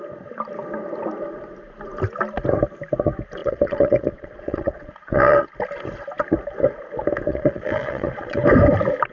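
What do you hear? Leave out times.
Water splashing and knocking at the surface.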